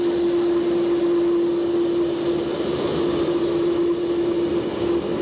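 Airbus A330-200's GE CF6 jet engines running at taxi power close by: a loud, steady single-pitched tone over a rushing noise, holding level throughout.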